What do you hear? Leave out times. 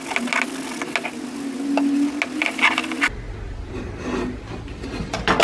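Hand polishing of a brass blowtorch tank with a cloth.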